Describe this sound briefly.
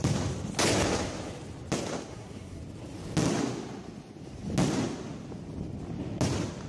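Fireworks mortars firing and bursting at close range.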